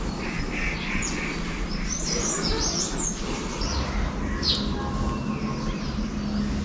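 Birds chirping now and then in short high calls, a few of them quick downward-sliding notes, over a faint low steady hum of background noise.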